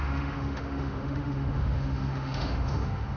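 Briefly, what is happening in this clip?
A motor vehicle's engine running with a steady low hum over road traffic noise.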